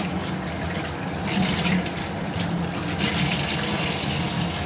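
Kitchen tap running, cold water pouring over pieces of Japanese egg tofu in a bowl to rinse them; the splashing grows louder past the middle.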